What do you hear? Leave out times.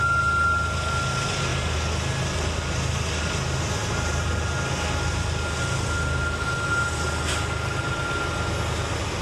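BNSF diesel-electric freight locomotives passing at close range, their engines running with a steady low drone.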